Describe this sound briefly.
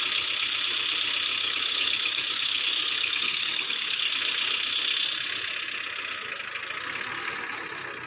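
VST Shakti MT 270 27 hp mini tractor's diesel engine running as the tractor moves off.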